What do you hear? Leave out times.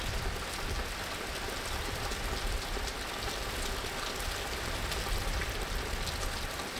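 Heavy rain falling steadily.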